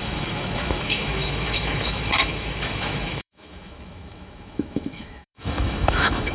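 Soft handling noise of fingers peeling the skin off a boiled potato, with scattered clicks and one sharp click about two and a half seconds in. After a sudden drop to a quiet stretch, knocks and clicks come as a metal kadai is set over a wood fire in a clay chulha.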